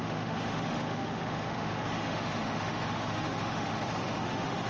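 Craftsman PYT 9000 lawn tractor engine running at a steady pitch with the mower deck engaged, during mowing in reverse using the reverse operating system.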